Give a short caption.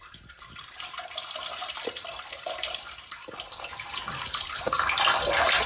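Handling noise close to a microphone as things are picked up and moved: a brief loud rustle, a sharp knock.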